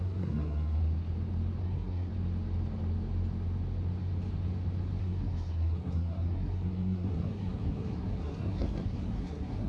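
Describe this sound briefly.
Ride inside a Scania K250UB city bus with a Caio Millenium body: the diesel engine and drivetrain give a steady low drone under road noise.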